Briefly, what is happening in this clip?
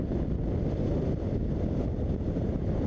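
Steady wind noise buffeting a helmet-mounted camera's microphone on a BMW F 750 GS motorcycle cruising at about 75–80 km/h, with the bike's engine drone mixed in underneath. The sound is even throughout, heaviest in the low end.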